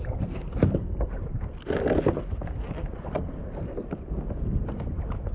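Wind rumbling across a kayak-mounted action camera's microphone, with scattered clicks and knocks from fishing rod and line handling on the kayak, and one louder dull knock about two seconds in.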